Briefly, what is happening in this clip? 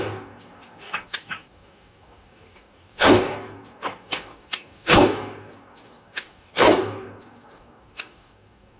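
Canik TP9 SA 9mm pistol fired in slow, aimed single shots.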